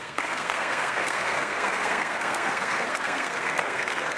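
Audience applauding, a dense clapping that swells up about half a second in and stays loud.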